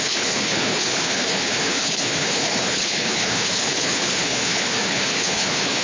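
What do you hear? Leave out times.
Steady rushing of a shallow forest stream, with scattered short clicks and rustles of bare feet and handling on rocks and dry leaves.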